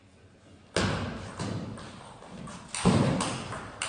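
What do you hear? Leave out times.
Table tennis rally.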